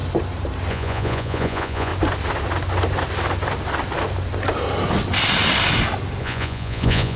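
Microfiber towel wiped over wet, freshly sanded clear coat on a car panel, with small handling clicks and knocks; a louder rub of about a second comes about halfway through. A steady low hum sits underneath.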